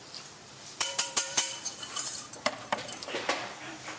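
Metal kitchenware clinking: a ringing metallic clatter about a second in, then several lighter clinks and clicks.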